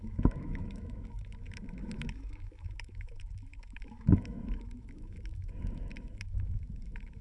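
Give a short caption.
Underwater sound through an action camera's submerged housing: muffled water movement and irregular low knocks as the diver swims and handles the spear, over a steady scatter of fine crackling clicks.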